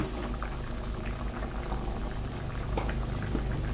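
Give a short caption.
A pot of soup boiling: a steady low bubbling rumble with small scattered pops that grows slightly louder.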